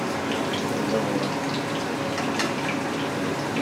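Breaded chicken cutlets frying in oil in a pan: a steady sizzle with faint scattered crackles.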